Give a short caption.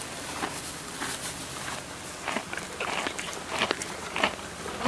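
Flies buzzing close by, mixed with soft crunching of horses chewing hay.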